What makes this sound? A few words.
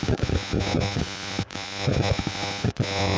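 footsteps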